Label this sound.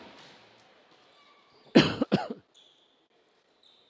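cough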